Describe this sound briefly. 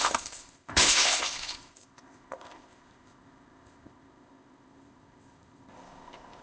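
A heavy rock smashing into a CRT monitor.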